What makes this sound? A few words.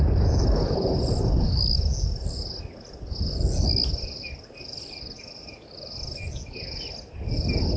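cricket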